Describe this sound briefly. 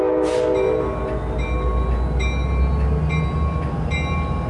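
Bilevel passenger cars rolling past close by, with wheel and rail noise and a steady high ringing tone.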